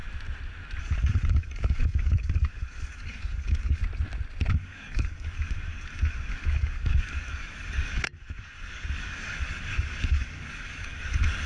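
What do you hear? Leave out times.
Canyon Strive enduro mountain bike riding fast down a dirt trail: wind buffeting the camera microphone and the bike rattling over the rough ground in uneven surges, over a steady high buzz.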